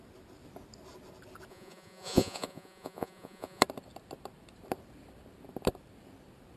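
Close handling noises as a caught chub is held and unhooked by hand: scattered sharp clicks and taps with a couple of brief rustles, the loudest about two seconds in.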